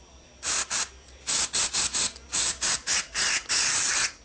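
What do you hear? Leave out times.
Aerosol cleaner sprayed in a run of short hissing bursts through a straw nozzle into a motorcycle fork part, flushing out leftover dirty fork oil.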